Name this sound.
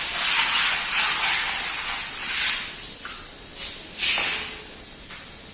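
chalkboard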